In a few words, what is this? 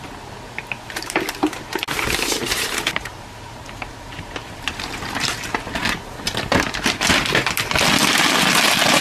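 packaging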